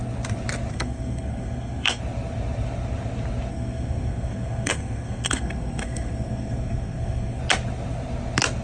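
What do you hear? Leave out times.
Several short, sharp clicks spaced irregularly.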